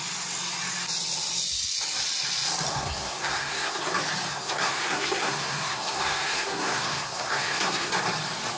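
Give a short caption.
A cheap Chowkin Mowang copy of a Tamiya Spin Cobra mini 4WD car runs laps on a plastic track. Its small front-mounted electric motor and gears whine steadily over a continuous clattering of the chassis and rollers against the track.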